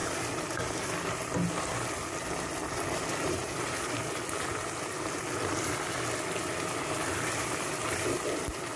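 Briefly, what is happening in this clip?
Ground-meat tomato sauce bubbling and sizzling steadily at a simmer in a pot, nearly done.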